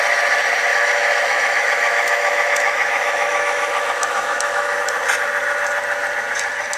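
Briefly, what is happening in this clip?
Sound-equipped HO scale GP7 model locomotive: the SoundTraxx Tsunami decoder's EMD 567 diesel engine sound running steadily through the model's small onboard speaker, fading as the locomotive pulls away.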